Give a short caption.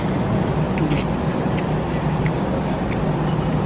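Cutlery and dishes clinking at a meal over steady room noise.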